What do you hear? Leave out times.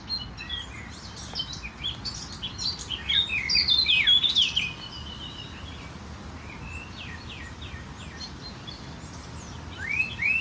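Songbirds chirping and singing in three bouts with short pauses between, over steady background noise.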